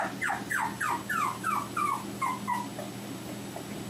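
A small young animal giving a quick series of short, high cries that each fall in pitch, about three a second, growing fainter and dying away after about three seconds.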